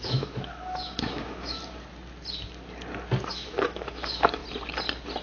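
Close-miked eating sounds: chewing with wet mouth clicks and lip smacks in a quick irregular series, busier from about three seconds in.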